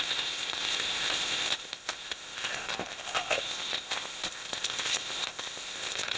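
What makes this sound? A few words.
frying food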